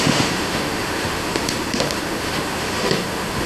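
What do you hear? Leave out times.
A few scattered light clicks and taps from a plastic rubber-band loom and its hook being handled, over a steady low background hum.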